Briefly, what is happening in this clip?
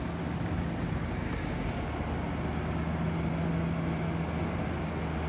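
Volvo EW145B wheeled excavator's diesel engine running steadily as its hydraulic arm digs mud and rubbish out of a drain and swings the bucket.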